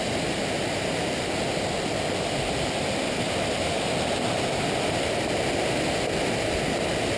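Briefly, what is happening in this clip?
Waterfall running.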